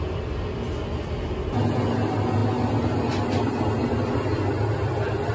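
Steady rumbling noise of a gas stove's burners heating soup in metal plates. It gets louder about one and a half seconds in.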